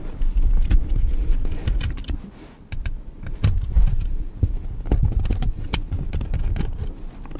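Screwdriver taking out the screws of a cassette deck mechanism's metal motor keeper plate, then the plate being handled: scattered light clicks and taps of metal on metal.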